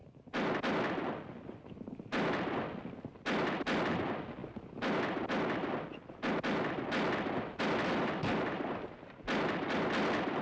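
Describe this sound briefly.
Horses' hoofbeats.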